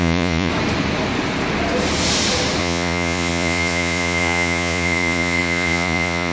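Cincinnati Metro diesel-electric hybrid transit bus running as it moves slowly through an enclosed concrete terminal, its sound echoing off the walls. A short hiss comes about one and a half seconds in, and a high steady whine is heard for about three seconds through the middle.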